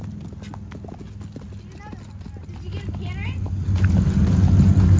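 Hoofbeats of an Icelandic horse being ridden on grass, a steady run of soft strikes. A low hum grows louder about two-thirds of the way in.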